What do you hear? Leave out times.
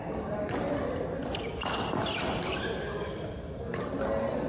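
Badminton rackets striking a shuttlecock in a doubles rally: sharp hits at irregular intervals, with voices in the background in a large, echoing sports hall.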